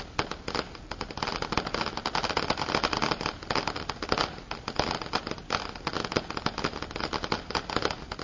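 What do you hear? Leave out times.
Ground fountain firework crackling densely as it sprays sparks, a rapid, irregular spatter of sharp pops.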